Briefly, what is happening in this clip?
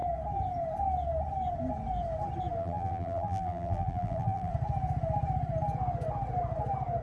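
Police vehicle siren sounding throughout in rapid, repeating falling sweeps.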